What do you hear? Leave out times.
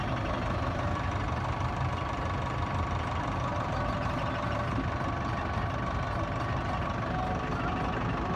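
A truck engine running steadily, heard from inside the cab, driving a drum winch that winds in steel cable, with a steady whine over the engine.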